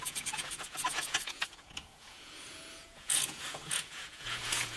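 Ratcheting spanner with a 7mm hex bit clicking rapidly as it undoes a brake caliper slide pin, stopping about one and a half seconds in, with a few faint clicks near the end.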